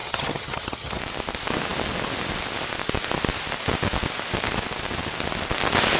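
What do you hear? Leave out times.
Mountain bike ridden down a dirt and leaf-litter forest trail: a steady rush of wind and tyre noise, broken by many sharp clicks and rattles as the bike jolts over the ground.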